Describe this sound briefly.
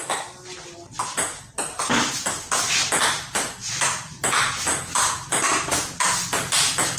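Table tennis rally: the ball clicking off the paddles and bouncing on the table in quick succession.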